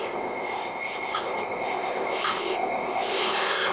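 Electric potter's wheel running steadily, with wet hands working the spinning clay. A few light clicks, and a swelling hiss near the end.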